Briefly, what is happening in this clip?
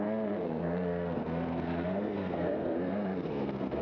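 Motocross bike engine revving hard and falling back again and again as the rider accelerates, shifts and rolls off around the dirt track, heard from a helmet-mounted camera.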